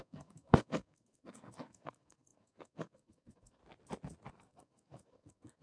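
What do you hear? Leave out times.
A torn piece of sponge pounced over and over against a canvas, dabbing on acrylic paint: a quick, irregular run of soft taps and crackly dabs.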